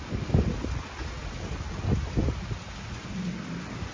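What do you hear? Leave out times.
Steady rain falling, with a low rumble of thunder underneath and a few brief low thumps.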